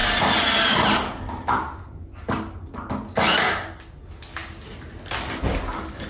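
Handheld power drill driving screws into a plastic children's ride-on toy during assembly: one run of about a second and a half at the start, then several short bursts, the loudest about three and a half seconds in.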